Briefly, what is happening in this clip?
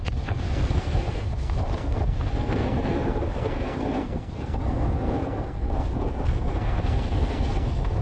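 Wind buffeting a mouth-mounted GoPro during a snowboard descent, with the board's edges scraping over hard, tracked snow in repeated swells as it turns.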